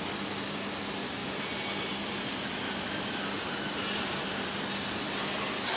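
Cylindrical grinding machine running on a test after repair: a steady mechanical hum with a steady low tone. About five and a half seconds in, a louder hiss rises for about a second.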